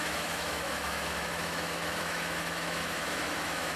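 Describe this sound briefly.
Heavy diesel engine of road-works machinery running steadily at constant speed.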